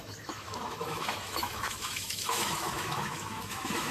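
Water running from a hose into a cement trough while a water buffalo drinks from it, with one sharp click about halfway through.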